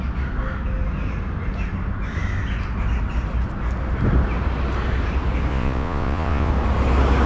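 Crows cawing in scattered short calls over a steady low rumble of street traffic that grows louder near the end.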